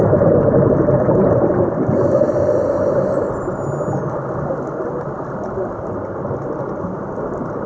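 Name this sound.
underwater ambience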